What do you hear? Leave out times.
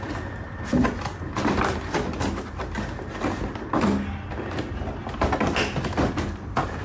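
Clear plastic blister tray of a boxed action figure being gripped and worked loose from its packaging: scattered clicks and crinkles of plastic.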